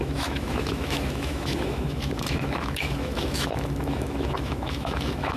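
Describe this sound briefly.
Close-miked mouth sounds of eating shrimp and Alfredo pasta: chewing and biting with many short, wet clicks and smacks, over a steady low hum.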